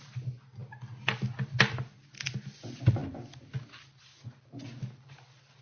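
Papers rustling and being shuffled on a table, with a string of sharp knocks and bumps close to the table microphones, over a low hum. The knocks are most frequent in the first half and die away toward the end.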